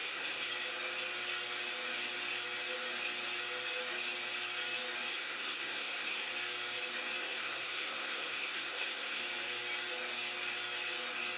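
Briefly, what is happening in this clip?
Iroaster600 coffee roaster running steadily, its motor turning the drum with a continuous hum and whir and green coffee beans tumbling and rustling inside. The beans are still green, early in the roast before any cracking.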